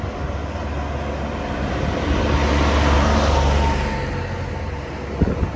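A vehicle passing close by: its noise builds to a peak about three seconds in and then fades, over a low rumble. Two short knocks come near the end.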